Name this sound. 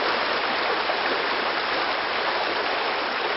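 stream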